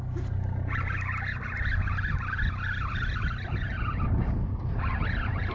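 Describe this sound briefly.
A boat engine's steady low hum.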